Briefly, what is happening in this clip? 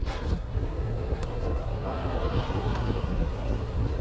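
Wind buffeting the microphone of a camera on a moving mountain bike.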